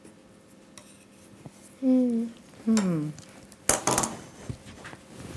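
Two short hummed "mm" sounds, the second falling in pitch, then a brief clatter of small tools against a dish on a worktable about three and a half seconds in, with a few light clicks.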